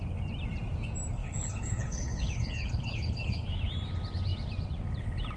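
Several birds chirping and calling in short, quick rising and falling notes over a steady low rumble. Near the end a fast, even pulsing trill joins in.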